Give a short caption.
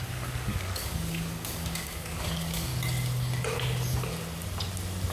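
Chopsticks stirring and turning vegetables in a hot pan on a portable gas stove: light sizzling with scattered clicks of the chopsticks against the pan. A steady low hum runs underneath.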